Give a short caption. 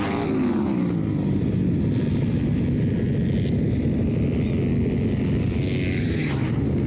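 Several racing motorcycles running hard around a dirt oval. Their engine notes drone without a break, and the pitch drops steeply several times as bikes go by.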